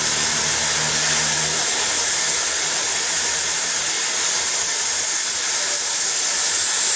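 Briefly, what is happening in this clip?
Steam tank locomotive standing with steam hissing steadily from it, a loud even hiss with a thin high whistling tone on top.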